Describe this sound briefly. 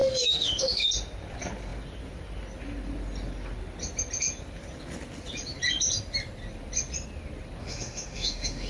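Small birds chirping and twittering in short bursts.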